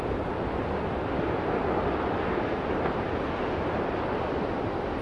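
Ocean surf: waves breaking and whitewater washing in a steady, even roar, with no single crash standing out.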